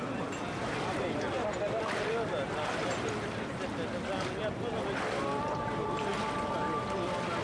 Soundscapes > Urban
Night muslim prayer by the Bosporus in Istanbul
04/08/25 - Istanbul, Bosporus Night muslim prayer recorded on the banks of Bosporus. Loud ship in the middle of recording. Chatting in the background Zoom H2N
boat, istanbul, muslim, night, prayer, water